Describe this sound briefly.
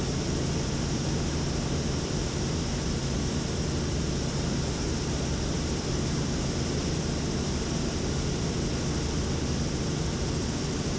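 Helicopter in flight, heard from inside the cabin: steady engine and rotor noise with a strong low hum, unchanging throughout.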